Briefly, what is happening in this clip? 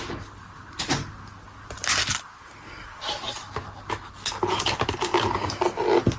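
Foil trading-card booster pack being torn open and crinkled in the hands, with papery rustling and scattered sharp taps as cards and packaging are handled.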